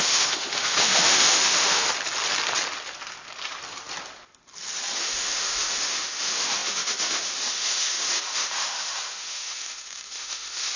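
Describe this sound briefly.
Caustic soda flakes pouring out of a plastic bag into a plastic barrel.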